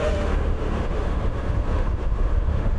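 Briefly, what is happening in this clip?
Motorcycle riding along at speed, heard from the pillion seat: a steady, loud rush of wind and engine noise, heaviest in the low end.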